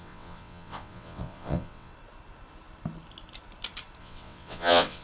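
Trading-card boxes handled on a table: a few light knocks as a hobby box is moved and set down, then a short, loud rustle near the end.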